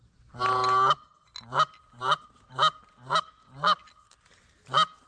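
Goose call blown by a hunter: a long honk about half a second in, then five short clucks about half a second apart, a single cluck and another long honk near the end.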